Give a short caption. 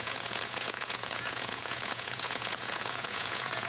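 Steady rain falling, a dense, even crackling patter of drops.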